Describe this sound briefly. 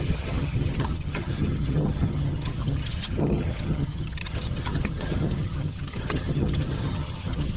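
Giant mountain bike ridden hard over a rough, root-strewn dirt trail: the tyres rumble on the ground while the chain and frame rattle and knock with every bump, against wind buffeting the helmet-level microphone.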